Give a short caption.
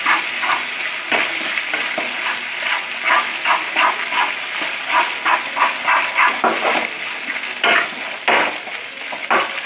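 Ground spice paste frying in hot sesame oil in a non-stick pan: a steady sizzle while a spatula scrapes and taps the pan in quick stirring strokes.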